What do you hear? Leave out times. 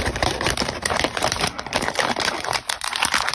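Clear plastic packaging crinkling and crackling as a pack of die-cut paper ephemera is pulled open and the pieces are handled.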